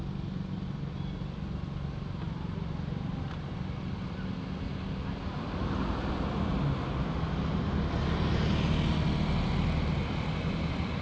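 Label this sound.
vehicle engine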